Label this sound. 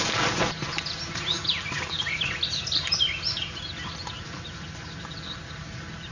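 footsteps, birds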